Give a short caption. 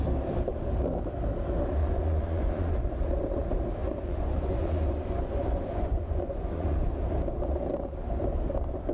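Steady low rumble of wind buffeting and road noise picked up by a GoPro on a moving bicycle, with car traffic alongside.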